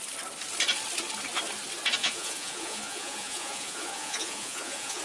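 Dosas sizzling on a large flat griddle, with a metal spatula scraping and tapping against the griddle several times.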